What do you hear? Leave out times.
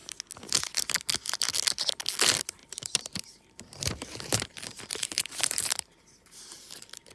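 A hockey card pack wrapper being torn open and crinkled.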